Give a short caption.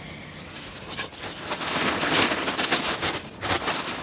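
Potting soil being worked and spread by gloved hands and a hand trowel in a large terracotta pot.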